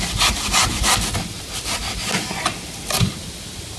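Kitchen knife sawing through a crisp apple in quick rasping strokes, about three a second, for the first second or so. This is followed by a sharp tap about two seconds in and a softer knock near three seconds as the cut goes through and the pieces meet the plastic cutting board.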